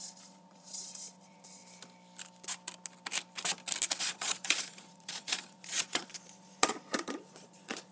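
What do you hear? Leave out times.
Scissors snipping paper, with paper rustling as it is handled.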